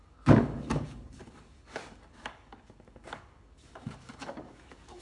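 Handling noises of a cordless drill-driver kit: a sharp knock about half a second in, then scattered lighter knocks and clicks as the pieces are moved about.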